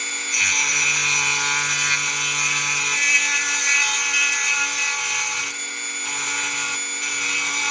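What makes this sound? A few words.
rotary tool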